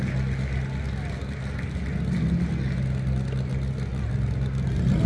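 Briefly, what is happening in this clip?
Car engines running as the cars lap a dirt arena, the revs rising and falling several times as the drivers accelerate along the straights and ease off for the turns.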